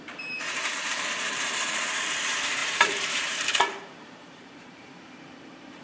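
Automatic envelope dispenser's motorised feed running for about three seconds as it pushes an envelope out onto the tray: a steady hissing rush of the mechanism and sliding envelope, with two sharp clicks just before it stops abruptly.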